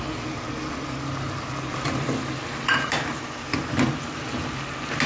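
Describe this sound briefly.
Cubes of carne de sol and pequi sizzling in a metal pot.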